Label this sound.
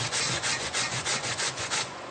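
grater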